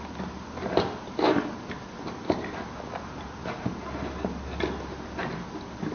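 Irregular small clicks and knocks of a metal electrical box and its cable being handled and pushed into a cut-out in drywall, a few of them sharper taps.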